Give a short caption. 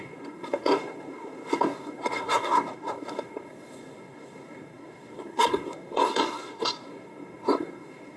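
White ceramic plates, warmed in the oven, clinking and knocking as they are handled and set down on the countertop.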